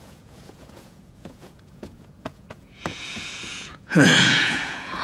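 A person takes an audible breath in, then lets out a long, loud voiced sigh with a falling pitch. A few faint clicks come before it.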